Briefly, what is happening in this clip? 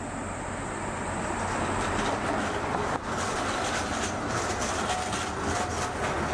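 Škoda 15T low-floor trams rolling past over a temporary surface-laid "Californian" crossover, the wheels clattering over its switch and rail joints with many sharp clicks. A brief high squeal comes late on.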